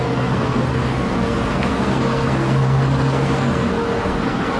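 Steady hiss-like background noise with a faint low hum that grows a little louder for about a second past the midpoint.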